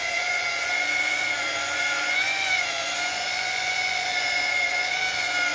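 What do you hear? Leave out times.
Electric rotary polisher with a foam pad running at low speed on a plastic headlight lens during the compound-polishing stage, a steady motor whine that wavers slightly in pitch.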